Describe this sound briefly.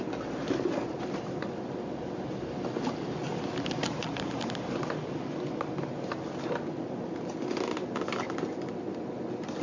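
Clicks and scrapes of a cardboard kit box being handled and tapped, in several short clusters, over a steady low hum.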